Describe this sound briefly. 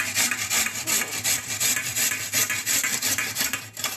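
Fresh amla (Indian gooseberry) rubbed back and forth over a round stainless-steel grater.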